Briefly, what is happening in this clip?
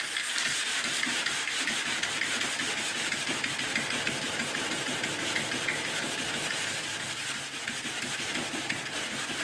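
A small abrasive pad scrubbing back and forth on the painted steel front fender of a Nissan Hardbody pickup, wearing through the fresh turquoise top coat to bring the black underneath through for a fake patina.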